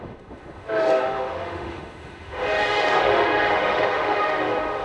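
CSX freight locomotive horn sounding a chord of several notes in two blasts: a short one about a second in, then a longer one.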